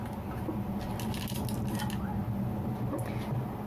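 Parchment paper being pressed and smoothed into a metal loaf pan by hand: faint, scattered crinkling and rustling with a few light ticks.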